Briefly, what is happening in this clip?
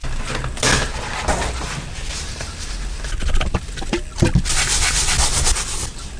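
Handheld rotary tool drilling holes in a copper-clad circuit board: the motor's whine dips each time the bit bites in and recovers as it comes out, in three stretches with short silences between.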